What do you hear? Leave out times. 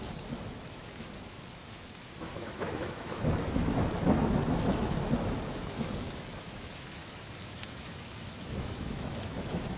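Recorded thunderstorm.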